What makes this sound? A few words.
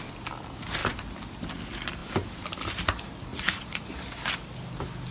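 cat paws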